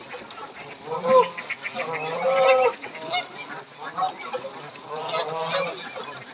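A flock of Canada geese honking, many short calls overlapping, the loudest about one and two seconds in.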